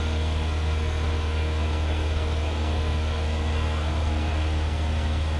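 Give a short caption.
Steady drone of a light aircraft's piston engine and propeller in flight, heard inside the cockpit: a strong low hum with steady tones above it that do not change.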